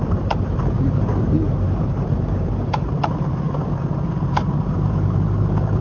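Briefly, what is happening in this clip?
Vehicle engine and cabin noise while driving slowly over a rough sandy track.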